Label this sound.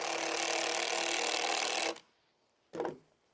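cordless drill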